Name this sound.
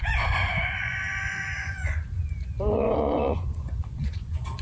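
rooster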